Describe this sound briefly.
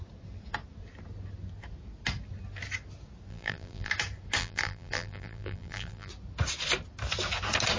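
Plastic Lego bricks clicking and rattling as pieces are picked from a pile and handled on a table, in scattered sharp clicks.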